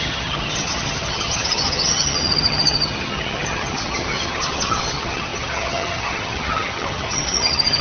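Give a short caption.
Rainforest ambience.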